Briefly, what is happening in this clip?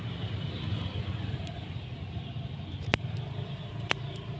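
Steady low background rumble.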